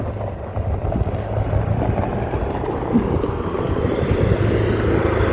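Side-by-side UTV engine and drivetrain running under way on a dirt trail, growing steadily louder.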